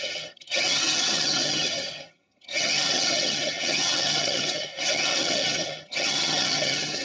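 Electric drill boring a steel twist bit into the end of a UAZ Patriot's windscreen-wiper pivot shaft, whose threaded end has rusted off, to make a hole for tapping an M6 thread. The drill runs in about four bursts of one to two seconds each with short stops between them, then stops about a second before the end and starts briefly again.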